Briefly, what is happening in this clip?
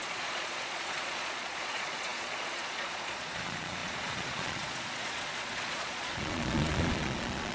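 Steady rain hissing down throughout.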